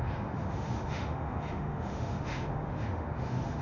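A man's heavy breathing from the exertion of a long set of pull-ups: short sharp breaths, about one every second, over a steady low hum.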